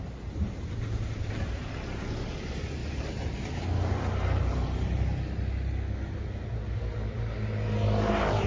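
Cars driving past close by on a wet street: a low engine hum with tyre hiss, swelling about three and a half seconds in and again, louder, near the end.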